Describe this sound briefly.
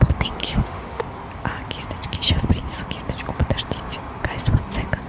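Whispering and wet mouth sounds close into a microphone: quick lip smacks and tongue clicks in a dense, irregular patter, with breathy hiss between them.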